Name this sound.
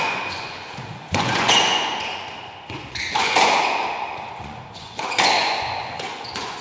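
squash ball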